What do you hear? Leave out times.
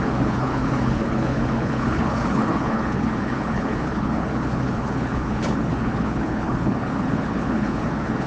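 Steady road noise inside a moving car on a motorway.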